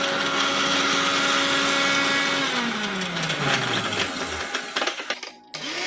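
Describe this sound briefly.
Electric mixer grinder blending soaked cashews, garlic, lemon juice and water in its steel jar.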